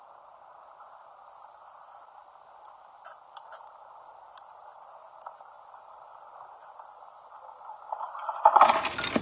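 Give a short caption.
Camp gear being handled.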